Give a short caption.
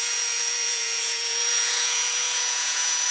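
Angle grinder running steadily with its disc against the cut end of a metal tube, grinding the sharp edge smooth. A steady motor whine carries a gritty grinding hiss over it.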